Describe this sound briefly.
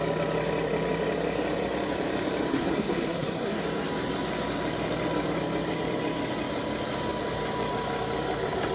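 Radio-controlled scale trucks driving: a steady high whine from the electric drive motors and gearboxes over an engine-like drone.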